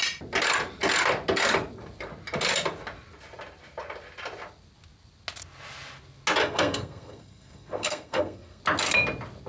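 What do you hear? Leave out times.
Hand socket ratchet clicking in repeated short strokes as a bolt is turned under a car, with metal tools and parts handled between the strokes.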